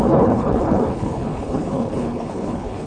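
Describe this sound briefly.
A thunderclap that breaks suddenly.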